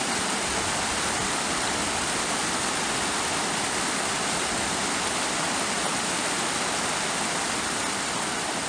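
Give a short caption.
Small mountain stream running over rocks, a steady rush of water with no breaks.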